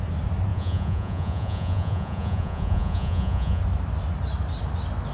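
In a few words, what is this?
rooster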